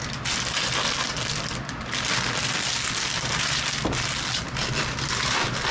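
Packaging crinkling and rustling as hands rummage through a box, with a denser stretch about halfway through.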